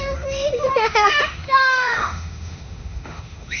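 Young children's voices crying out and squealing in play: a long high held cry, a few quick cries, then a falling 'whoa' about two seconds in.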